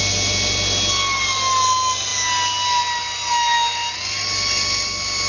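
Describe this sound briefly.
Table saw ripping a narrow strip off a timber board: the blade's steady whine sags in pitch while it cuts.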